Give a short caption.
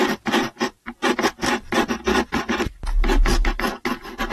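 Ballpoint pen writing.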